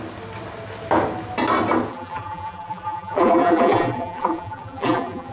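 A spatula scraping and knocking around a metal pan, stirring a thick frying onion-tomato masala, in about half a dozen uneven strokes. Each stroke leaves a short metallic ring from the pan, over a low sizzle of oil.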